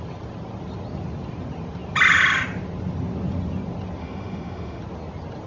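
Male red-bellied woodpecker giving a single rolling call about half a second long, a couple of seconds in. This is his courtship calling to the female from the nest box.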